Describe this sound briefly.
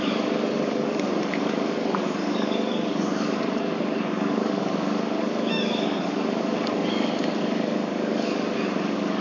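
A steady engine hum.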